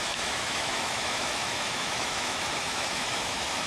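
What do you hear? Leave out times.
Steady rush of splashing pond water.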